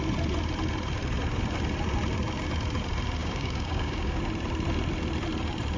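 Small fishing boat's engine running steadily.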